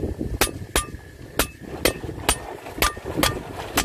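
Hammer tapping around the rim of a steel floating seal (duo-cone face seal) to seat it in the track final drive housing of a Kato HD512E excavator. About nine sharp metallic taps, roughly two a second, each with a short ring.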